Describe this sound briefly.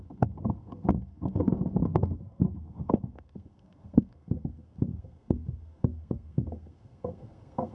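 Handling noise from a camera held up on a long telescoping pole.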